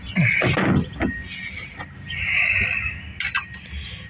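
A few knocks, then a scraping rub, as a McCulloch H1500 portable generator's rotor is turned over by hand. It does not roll free, which the owner suspects is a frozen starter clutch.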